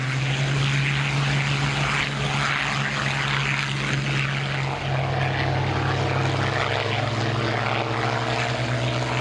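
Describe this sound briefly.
The Rolls-Royce Merlin V12 of a taxiing Hawker Hurricane fighter runs at a steady, loud engine note.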